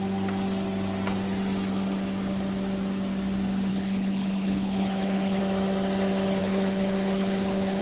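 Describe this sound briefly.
Steady mechanical hum of a running machine, one even pitch that does not change.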